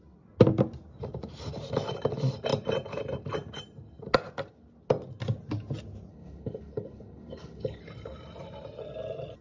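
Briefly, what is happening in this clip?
Stainless-steel thermos bottle being handled: irregular metal clinks, knocks and scraping as its steel cap and lid are worked and set down on the desk.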